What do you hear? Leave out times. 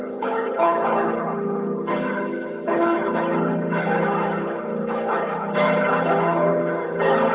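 Church bells played back in a computer bell-ringing simulator.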